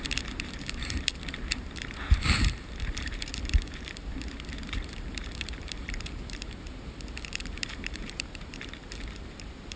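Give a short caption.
Dog sled pulled by a team of Siberian huskies moving over snow: a steady crackling, scraping hiss of runners and paws on the snowy trail over a low rumble.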